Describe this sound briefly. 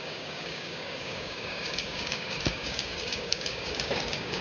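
Vintage electric tram with its trailer car rolling past on the track, wheels clicking over rail joints, running noise swelling as it passes.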